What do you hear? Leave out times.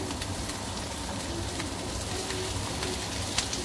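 Sliced onions and green capsicum sizzling in hot oil in a frying pan, with scattered crackles.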